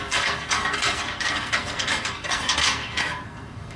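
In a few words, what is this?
metal parts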